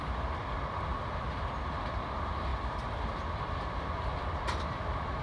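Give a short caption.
Steady rumble and rushing noise of a VIA Rail passenger train running at speed, heard from inside the coach, with two brief clicks.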